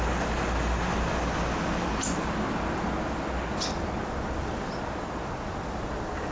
Rue Michaulane, Précy-sur-Oise, France - Bird ambiance at noon
Backyard bird ambiance at noon.
(Zoom H5 + Rode M5 MP)